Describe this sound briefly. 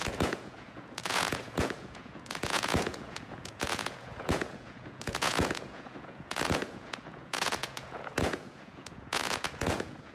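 Firework cake (a 25-shot Mirnovec Tornado box) being fired.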